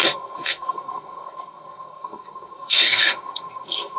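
Trading cards being handled and laid on a wooden tabletop: a sharp tap just after the start, a lighter tap soon after, and a brief sliding swish of card on card or on wood about three seconds in.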